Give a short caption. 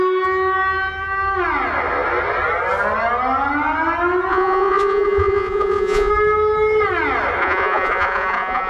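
Air-raid siren wailing over and over: each time its pitch climbs, holds.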